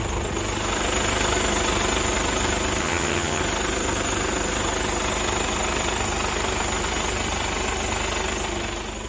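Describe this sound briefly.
Mercedes-Benz Actros 1843 tractor unit's six-cylinder diesel engine idling steadily.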